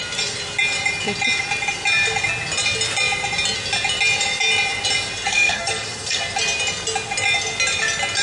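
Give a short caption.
Swiss cowbells on grazing cows clanking at irregular moments, several bells at different pitches ringing over one another in a continuous jangle.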